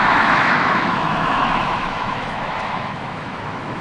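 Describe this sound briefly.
A passing vehicle.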